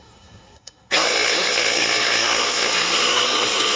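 Nulksen portable electric tire inflator switching on about a second in and running steadily at one unchanging pitch, pumping a bicycle tire up toward its 35 psi setting.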